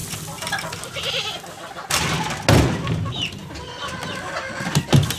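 Loose wood shavings poured from a galvanized metal scoop onto the ground, a soft rushing spill, with a second pour ending in a sharp knock about two and a half seconds in and two lighter knocks near the end.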